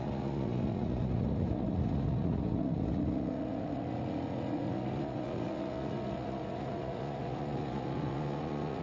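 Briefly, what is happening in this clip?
Small-block V8 engine of a supermodified race car at racing speed, heard from the cockpit.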